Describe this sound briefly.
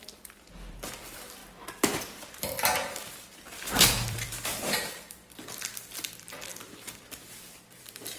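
A delivered parcel being opened and its packaging handled, in irregular loud bursts with a few sharp knocks.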